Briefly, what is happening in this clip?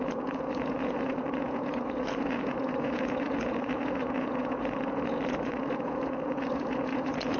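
Muffled, steady rolling rumble of a road bike on a wet road, heard from a camera sealed in a waterproof case, with many sharp ticks of raindrops and vibration on the case.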